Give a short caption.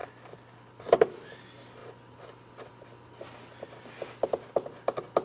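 Scattered clicks, taps and rubbing of screws and plastic center-console trim being handled and fitted in a car.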